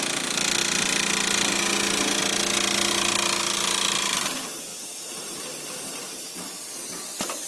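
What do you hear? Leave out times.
Mattress quilting machine running steadily as its needle head stitches through a padded mattress panel.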